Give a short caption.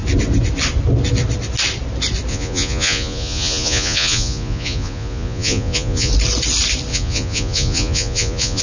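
Fingernails and a small comb scratching a flaky, dandruff-covered scalp through coarse hair, making crisp scratchy strokes.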